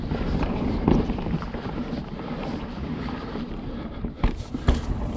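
Mountain bike rolling fast down a dirt trail: steady tyre noise and bike rattle with wind on the microphone. Two sharp knocks come half a second apart, about four seconds in.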